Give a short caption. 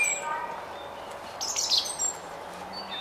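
Small songbirds chirping and singing in clusters of quick, high notes and short glides, several calls overlapping at times, over a faint steady outdoor background.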